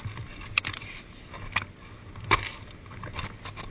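Action-camera handling noise: a few sharp knocks and scrapes, the loudest about two and a half seconds in, over a low rumble.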